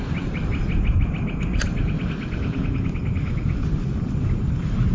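An insect, cricket-like, chirping in a fast, even pulse of about ten chirps a second that fades out a little past halfway. A single sharp click about two seconds in is the loudest sound, over a low rumble.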